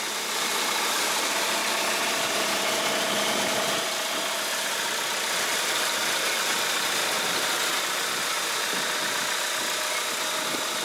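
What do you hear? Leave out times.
Chevrolet Aveo's E-TEC II 16-valve four-cylinder engine idling steadily, heard from above the open hood.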